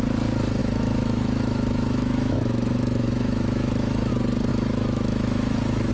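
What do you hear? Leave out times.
ATV engine running loud and steady at an even speed, its pitch barely changing.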